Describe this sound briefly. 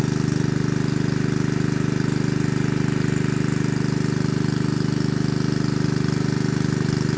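An engine idling steadily: a constant low hum that does not change.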